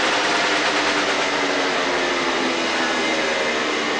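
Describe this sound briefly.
Motorcycle engine running under load on a rolling-road dynamometer, its note falling slowly as the revs come down.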